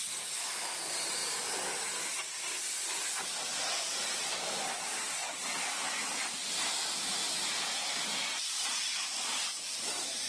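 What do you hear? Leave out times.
Pressure washer jet spraying water onto a car's windscreen, bodywork and wheel: a loud hiss that rises and dips as the spray moves.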